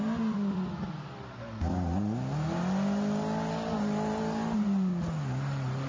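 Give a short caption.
Suzuki Samurai engine revving under load.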